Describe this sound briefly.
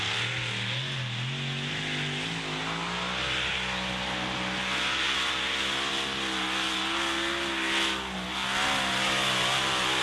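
Modified pulling tractors' racing engines at full throttle under load.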